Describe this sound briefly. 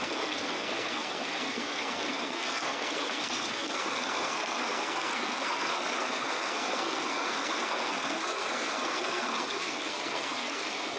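Shallow stream running over rocks, a steady trickling water sound, with hands splashing in the water as produce is washed. A few brief sharp clicks stand out.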